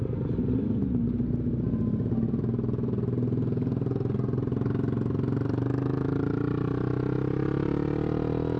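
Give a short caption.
A small underbone motorcycle's engine heard from the rider's seat while riding, its pitch rising and falling with the throttle.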